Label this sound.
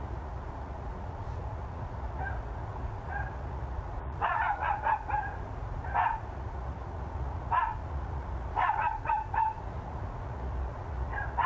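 dog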